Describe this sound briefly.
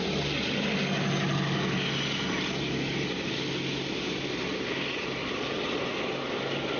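Class 52 'Western' diesel-hydraulic locomotive working hard on full power, its twin Maybach engines growing steadily louder as it approaches.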